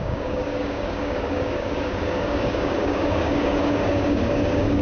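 VL80S electric locomotive hauling a freight train, approaching with a steady hum that grows louder as it nears.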